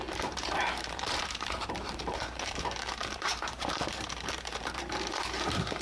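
Irregular scraping, rustling and clicking as a handheld Motorola HT1000 radio is worked loose by hand from its stiff old belt pouch.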